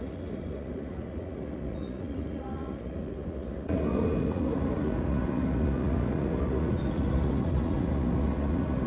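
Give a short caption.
Train noise heard from aboard the West Express Ginga, a converted JR West 117-series electric train: a steady rumble and hum.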